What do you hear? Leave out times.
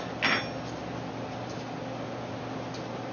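An egg being cracked and opened.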